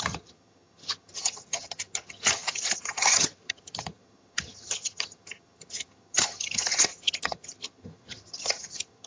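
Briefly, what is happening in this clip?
Baseball card pack wrappers being torn open and crinkled while the cards are handled: irregular crackling and tearing.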